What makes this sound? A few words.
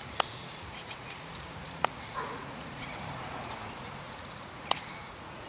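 animal call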